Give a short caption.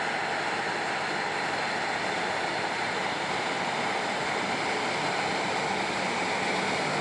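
Large farm tractors working a field under load, pulling tillage implements through the soil: a steady, loud mix of diesel engine running and implement noise.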